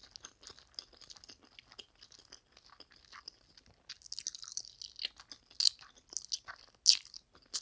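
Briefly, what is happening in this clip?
Close-miked mouth sounds of eating spicy noodles: wet chewing and smacking.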